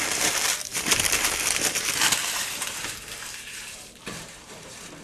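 Crinkly foil trading-card pack wrappers being crumpled and scooped up by hand: a dense crackling that is loudest in the first couple of seconds and dies away after about four seconds, followed by a single light click.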